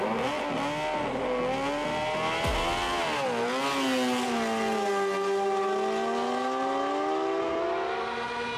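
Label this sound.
motorcycle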